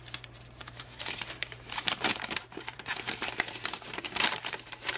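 Folded paper instruction leaflet being unfolded and handled, crinkling and rustling irregularly, busier from about a second in.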